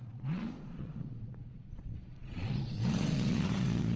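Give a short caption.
Rock bouncer's stroked LS V8 engine revving hard and backing off over and over as the buggy is driven flat out on a dirt track, its pitch climbing and dropping with each throttle swing.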